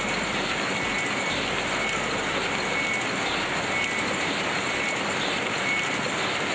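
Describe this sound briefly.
Soap stamping machine running: steady mechanical factory noise.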